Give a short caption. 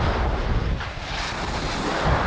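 Skis sliding and scraping over packed, groomed snow at about 10 mph, a continuous hiss that swells and eases through the turns, with wind rumbling on the action camera's microphone.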